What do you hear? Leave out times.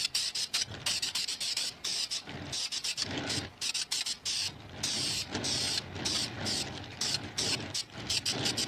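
Aerosol spray can of low-gloss black Duplicolor engine enamel spraying a brake drum, hissing in many short bursts with brief breaks between them.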